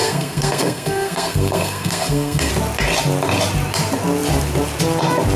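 Metal spoon stirring and scraping sardine sisig around a coated wok as it fries and sizzles, with irregular sharp scrapes and taps several times a second.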